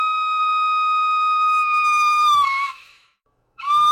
Speech > Solo speech
TOONVox-Blue Snowball Microphone, CU Recorder, Imitation, Woman Scream Nicholas Judy TDC
A recorder imitating a woman screaming.
scream, recorder